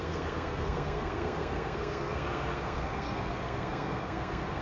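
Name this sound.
ambience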